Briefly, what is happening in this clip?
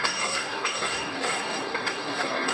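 Kathakali percussion accompaniment.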